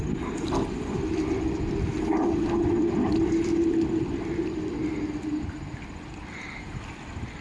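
Wind buffeting the microphone over a rough low rumble that eases toward the end, with a steady hum from about a second and a half to five and a half seconds in.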